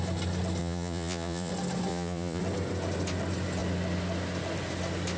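Kubota DC70 Plus combine harvester's diesel engine running steadily while harvesting rice, a constant low drone, with light clicks about every two seconds.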